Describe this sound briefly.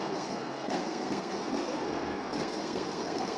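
Drums of a school band melam (marching drum band) playing: a continuous rattling roll, punctuated by heavy drum strikes at uneven intervals.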